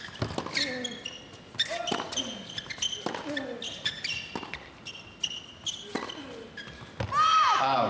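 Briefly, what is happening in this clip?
Tennis rally on a hard court.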